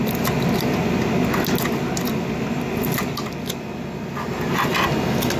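Strip of tape being peeled and handled on a monitor's sheet-metal board housing: a few scattered light clicks and crinkles over a steady low hiss.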